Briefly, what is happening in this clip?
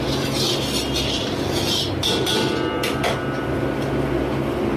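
A metal ladle scraping and clanking against a large iron wok as hot oil is swirled in it, over a steady low hum.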